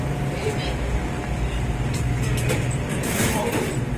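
Steady low hum of commercial kitchen equipment, with a few faint clicks and clatters in the second half.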